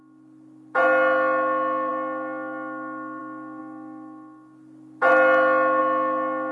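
A large bell tolling, struck twice about four seconds apart; each stroke rings on and fades slowly.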